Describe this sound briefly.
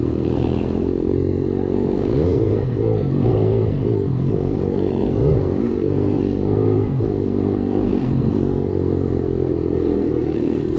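Viar 150 SF R pitbike's single-cylinder four-stroke engine running hard on a rough dirt trail, revs rising and falling over and over as the throttle is worked, with clatter from the bike over the bumps.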